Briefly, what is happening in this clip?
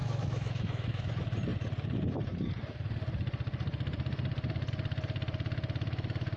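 Engine of a slow-moving vehicle running steadily: a low, even drone with a steady hum.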